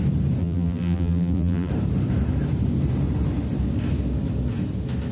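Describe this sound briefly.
PolRegio EN57 electric multiple unit running, heard from inside the carriage: a steady low rumble of wheels on rails with faint knocks.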